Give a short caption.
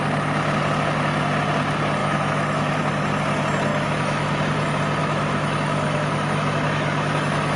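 Fire trucks' diesel engines running steadily, a constant low hum over a bed of outdoor noise.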